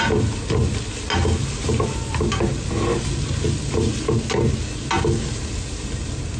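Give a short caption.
A utensil stirring food in a frying pan, knocking and scraping against it irregularly over a steady sizzle.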